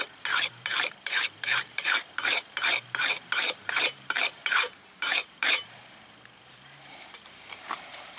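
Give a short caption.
A whetstone scraped by hand along the steel cutting blade of a brush cutter to sharpen it.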